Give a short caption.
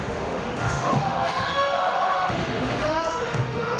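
A basketball game in a large, echoing sports hall: the ball bouncing on the wooden court, many short high sneaker squeaks, and players' and onlookers' voices calling out.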